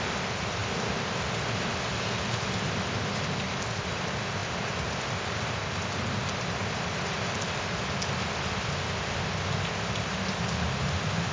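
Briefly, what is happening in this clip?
Heavy rain pouring steadily: a torrential thunderstorm downpour hitting the ground and nearby surfaces at a constant, even level.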